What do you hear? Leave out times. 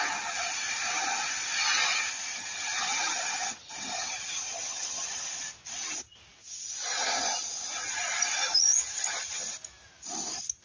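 Airbrush spraying in hissing bursts.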